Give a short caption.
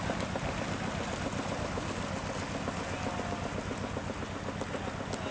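Cessna 172's single piston engine running at low power on a landing approach.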